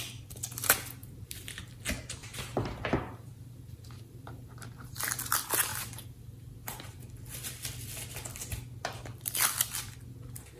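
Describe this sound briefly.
Soft clay handled from plastic piping bags and pressed by fingers into a plastic plate mold: irregular bursts of crinkling plastic and sticky squishing.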